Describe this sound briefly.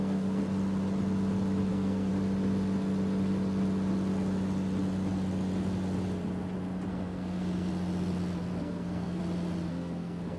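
Steady truck engine running with a high reversing beep sounding at an even pace.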